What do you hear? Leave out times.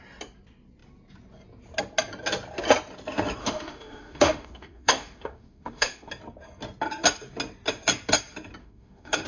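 Ceramic bowls clinking and knocking against other dishes and the dish rack as they are set and shifted into place. The clatter comes in several quick spells with short pauses between.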